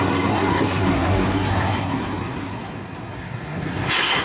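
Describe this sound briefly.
Hino Ranger truck's diesel engine running steadily as it passes close by.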